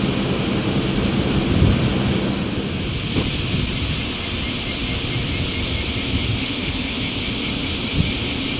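Steady outdoor background hiss with a low wind rumble on the microphone, and no train running. From about two and a half seconds in, the high hiss takes on a faint fast pulsing.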